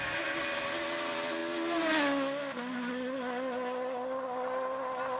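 Toyota rally car at high revs approaching and passing close by, loudest about two seconds in. Its engine pitch drops as it goes past, then holds steady as it pulls away.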